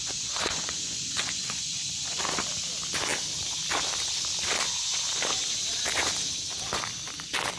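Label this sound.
footsteps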